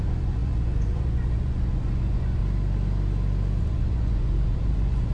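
Steady low drone of an airport apron shuttle bus's engine, heard from inside the bus cabin, holding an even pitch with no revving.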